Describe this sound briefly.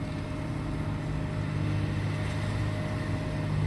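A large engine running steadily with a low, even hum, with a few faint passing noises over it.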